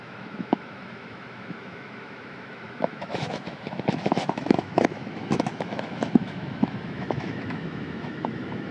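Car cabin noise as the car pulls away from a stop, a steady hum of engine and road, with a dense run of sharp clicks and knocks starting about three seconds in and going on more sparsely after that.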